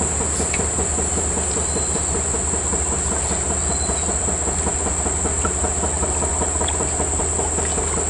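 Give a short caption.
Steady high-pitched drone of insects, with a few faint clicks and a couple of short chirps over a soft low rumble.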